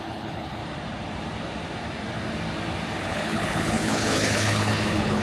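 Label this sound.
car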